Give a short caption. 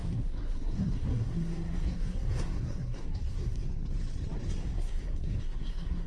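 Tyne and Wear Metro train running on the track, heard from inside the car: a loud, steady low rumble of wheels and motors.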